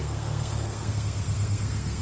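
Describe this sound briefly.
Outdoor ambience: a steady, high-pitched insect drone over a low mechanical hum.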